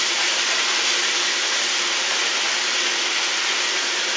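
Chopped onions sizzling steadily in hot oil in a pot as they are stirred with a plastic ladle, frying until they soften.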